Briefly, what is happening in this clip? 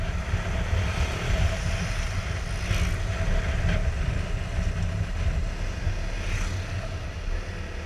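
Motorcycle riding along a road, its engine running steadily under heavy wind rumble on the camera microphone.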